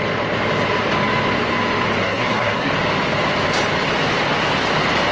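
John Deere tractor diesel engines running steadily as the tractors are driven across the steel loading ramp onto the barge, with a faint steady whine.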